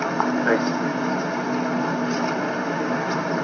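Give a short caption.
Golf gallery applauding an approach shot that finishes close to the pin.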